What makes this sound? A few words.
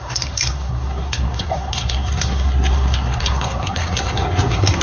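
caliper compressor tool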